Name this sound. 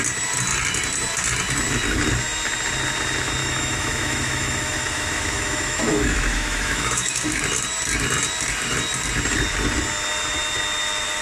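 hand mixer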